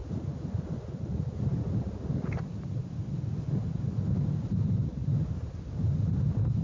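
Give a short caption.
Wind buffeting the camcorder microphone: a continuous low rumble that swells and falls.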